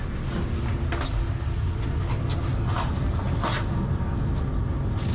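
Low, steady rumble of the Vande Bharat Express electric train running, heard inside the coach vestibule, with a few sharp knocks and rattles scattered through it.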